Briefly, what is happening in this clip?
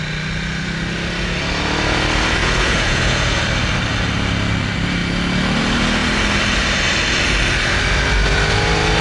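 Motorcycle engine pulling up through the revs and easing off again, over and over, as the bike is ridden through a string of bends. Steady wind rush on the helmet-mounted microphone runs under it.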